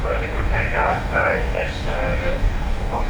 Jacksons Ln, Scarborough, UK - gold cup 2022 ... lightweight practice ...
the steve henshaw gold cup 2022 ... lightweight practice ... dpa 4060s on t-bar on tripod to zoom f6 ...